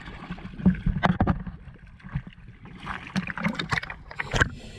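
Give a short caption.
Scuba diving heard through an action camera's waterproof housing: muffled water sloshing and bubbling.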